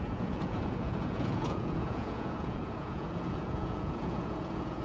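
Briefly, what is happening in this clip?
New Holland compact tractor's diesel engine running steadily under load while it drives a King Kutter II rotary tiller through the soil.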